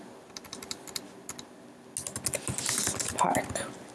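Computer keyboard being typed on: light key clicks, a few scattered ones at first, then a quicker run from about halfway through.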